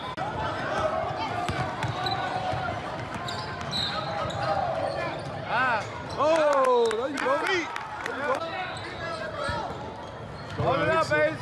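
Basketball game in a gym: a ball bouncing on the hardwood court, sneakers squeaking, and shouts and murmur from players and spectators, all echoing in the large hall.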